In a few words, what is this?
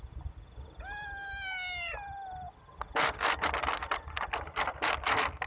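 kitten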